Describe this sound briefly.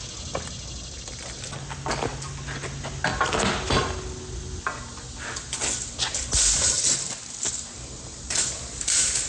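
Steel tape measure and metal speed square handled on a lumber board: scattered clicks, scrapes and knocks.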